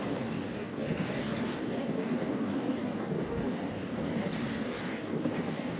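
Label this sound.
freight train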